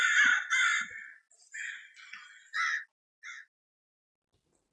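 Crows cawing: a run of harsh, overlapping caws, then a few single caws spaced out that stop about three and a half seconds in.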